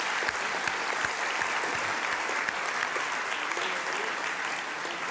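Audience applauding: many hands clapping steadily, easing slightly toward the end.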